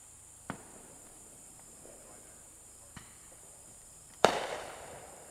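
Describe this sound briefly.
Fireworks going off.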